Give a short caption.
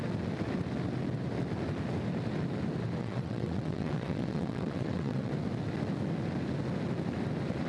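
Steady wind and road noise from a Honda VFR750 motorcycle riding at speed, with wind buffeting the microphone; the level holds even throughout, as at a constant cruise.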